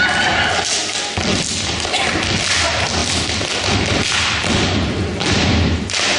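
A group of performers stamping their feet and clapping on a wooden stage, a dense run of thuds and claps in a step routine.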